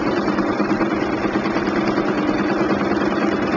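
Bernina 1260 sewing machine running steadily at an even speed, its needle stitching free-motion quilting through the layers of a quilt.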